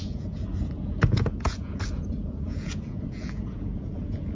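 Pencil scratching on notebook paper as numbers are written, with a few sharp knocks a little over a second in.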